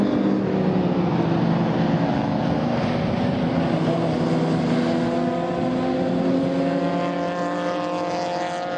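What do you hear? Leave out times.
Several racing car engines at once on a circuit, their pitch climbing and dropping in overlapping sweeps as the cars accelerate, shift gear and brake through the corners.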